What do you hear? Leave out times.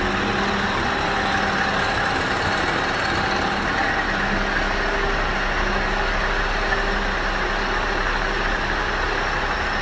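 Scania R560's V8 diesel engine idling steadily.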